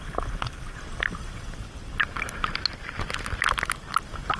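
Underwater sound picked up through a camera's waterproof housing: faint hiss with scattered, irregular clicks and small pops, the sharpest a little past halfway and again near the end.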